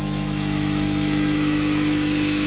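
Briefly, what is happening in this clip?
Vibratory bowl feeders on an automatic spot welding machine humming steadily, with small metal parts rattling in the bowls.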